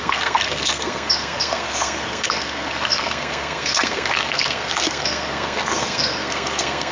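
Kayak paddle dipping and pulling through floodwater, one-handed: irregular short splashes and drips with light knocks.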